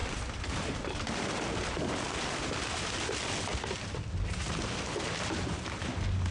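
Palmetto fronds and undergrowth rustling and crackling as someone pushes through them: a steady rustle with scattered small snaps.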